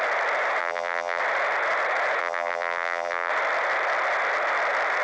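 Steady hiss of an FM receiver tuned to the International Space Station's VHF downlink while the station is not transmitting: the pause between the astronaut's answers, when only static comes through.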